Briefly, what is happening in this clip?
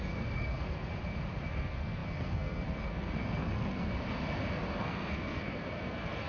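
Airbus A319-111 airliner's twin CFM56-5B turbofans spooling up to takeoff power.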